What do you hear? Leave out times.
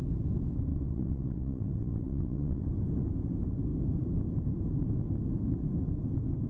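Boeing 777-200ER's Rolls-Royce Trent 892 engines and airframe heard from inside the cabin as the jet rolls along the runway for takeoff: a steady low rumble.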